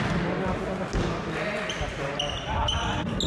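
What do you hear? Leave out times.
Futsal being played in an echoing sports hall: the ball is kicked and bounces on the hard floor, with irregular thuds throughout, while players and onlookers shout and call out.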